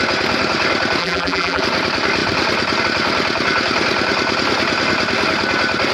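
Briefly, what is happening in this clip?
Clay brick extruder machine running steadily, with a continuous, fast-pulsing mechanical drone as it pushes out a column of clay.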